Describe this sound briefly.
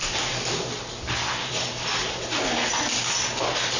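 Paper or plastic packaging being handled, crinkling in short, irregular crackles.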